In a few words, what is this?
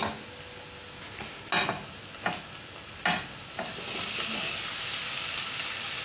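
frying food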